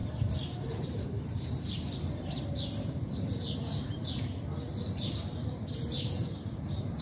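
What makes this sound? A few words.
bird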